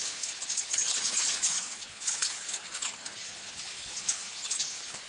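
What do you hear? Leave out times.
Steel roller chain of a Z-type bucket elevator rattling and clinking against its sprocket as it is pulled and turned by hand.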